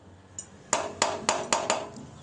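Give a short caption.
Rapid hammer blows on a steel bearing cup, tapping a new steering-head bearing race into a Honda CG125's frame head tube, with the old cup set on top as a driver.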